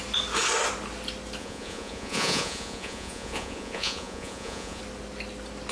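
Close-up eating sounds: chopsticks clicking against plastic bowls and wet chewing of braised chicken and glass noodles, with two brief loud slurps about half a second in and again near the middle. A faint steady hum runs underneath.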